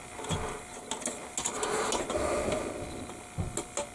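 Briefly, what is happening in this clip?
A plastic model-kit sprue frame being handled and moved about on a cutting mat, giving faint, scattered light clicks and taps with soft plastic rustling.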